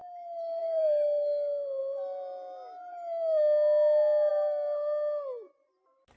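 A chorus of wolves howling: two long low howls, each sliding slowly down in pitch, with higher howls overlapping above them. The howling ends about five and a half seconds in.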